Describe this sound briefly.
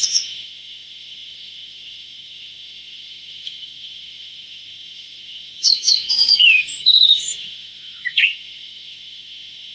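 Yellow-breasted bunting singing.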